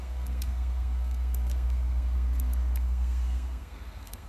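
Small fly-tying scissors snipping excess fibers off a Clouser Minnow held in a tying vise: a scattering of faint clicks. A low rumble sits under the first few seconds and stops about four seconds in.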